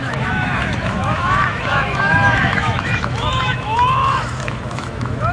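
Several voices shouting and calling across an open football ground, short overlapping calls throughout, over a steady low hum.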